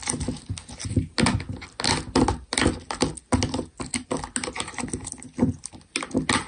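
Small plastic toy dagger digging and prodding into slimy gel packed in a plastic toy case: irregular soft clicks, taps and squishes, several a second.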